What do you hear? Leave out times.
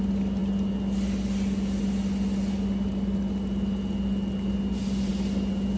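Machinery running with a steady, loud hum on one constant low tone, over a noisy background and a faint high whine.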